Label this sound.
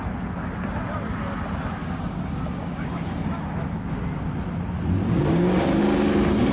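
car engine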